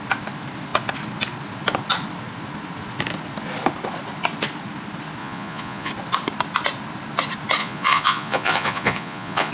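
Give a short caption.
A metal spoon clinks and scrapes against a plastic microwave cooking box as sliced onions are stirred in sauce, over a steady low hum.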